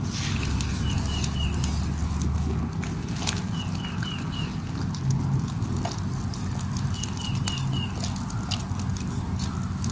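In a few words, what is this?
bird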